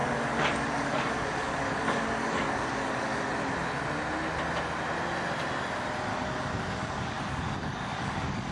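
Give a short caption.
A crane truck's diesel engine runs steadily while it powers the truck-mounted crane.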